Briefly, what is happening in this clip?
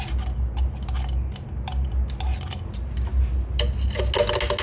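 A thin wooden stick scraping and tapping inside a small glass jar to work the last of the salt out, with light clicks and clinks against the glass. The taps come in irregular spells.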